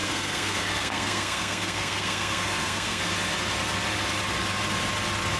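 iRobot Roomba 880 robot vacuum running as it drives itself back to its charging dock after its dock button is pressed: a steady whirring hiss with a low hum. A single short click comes about half a second in.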